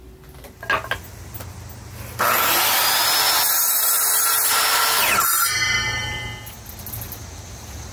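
Sliding compound miter saw cutting through a wooden board for about three seconds, then its blade spinning down with a falling whine. A couple of light knocks come before the cut.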